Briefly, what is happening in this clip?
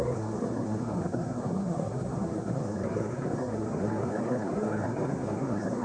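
A ferry's engines droning steadily under way, a constant low hum under rushing wind on the microphone.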